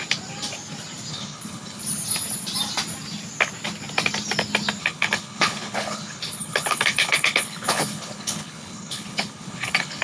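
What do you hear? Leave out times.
Knife blade tapping and scraping on bamboo poles: scattered light clicks.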